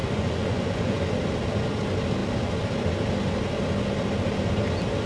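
Steady low hum of room noise, unchanging throughout, with no distinct events.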